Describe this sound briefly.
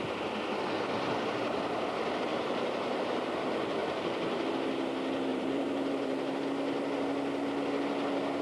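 A steady motor drone inside a moving vehicle.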